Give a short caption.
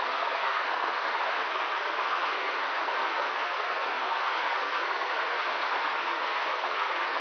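Small woodland stream running over rocks in a shallow cascade: a steady, unbroken rush and splash of water.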